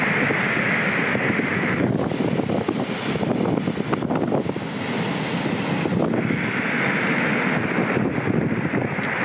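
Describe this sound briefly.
Ocean surf breaking, with wind gusting across the microphone.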